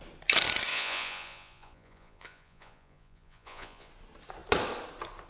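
Hand tools and metal parts clattering while a motorcycle engine cover is unbolted: a loud rattle about half a second in that dies away, then scattered clicks with a sharp click near the end.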